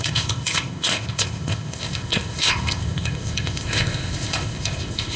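Irregular light clicks and metal taps from a hand ratchet on a spark-plug socket extension, worked back and forth to line up a spark plug's threads in a Ford 302 V8's cylinder head. A faint low hum runs underneath.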